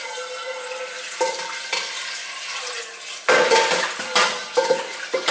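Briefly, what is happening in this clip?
A raw whole chicken being handled and stuffed in a stainless steel bowl: wet handling noise, with irregular knocks and clatters of the metal bowl, some leaving a short ring.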